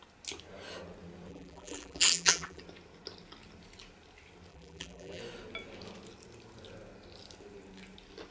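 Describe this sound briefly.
Close-up eating sounds of fufu and light soup eaten by hand: wet squelching of the soft dough and soup, chewing, and sharp wet clicks and smacks at irregular moments.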